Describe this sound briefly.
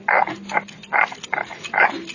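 Stone roller (nora) crushing boiled green jackfruit on a stone grinding slab (shil).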